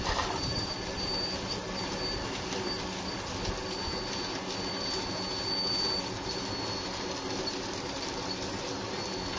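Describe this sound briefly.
Lesu PC360 RC hydraulic excavator working: its pump and motors give a steady hum with a thin high whine above it as it digs and swings.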